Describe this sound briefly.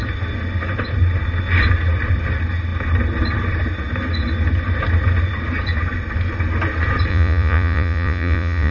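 1988 Jeep Wrangler YJ crawling over loose rock: a steady low engine rumble, with scattered knocks and rattles from the tyres and body on the stones.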